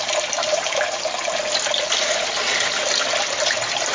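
Water poured by hand onto a gravel-filled plastic coffee-can planter, splashing and trickling steadily.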